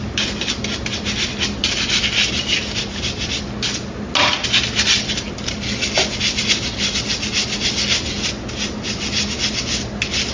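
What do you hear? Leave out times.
Bristle cleaning brush scrubbing a soapy comb in bursts of rapid strokes.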